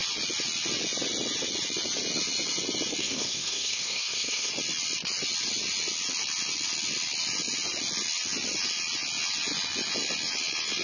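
Spinning reel ratcheting steadily under the strain of a hooked fish, heard over a steady hiss.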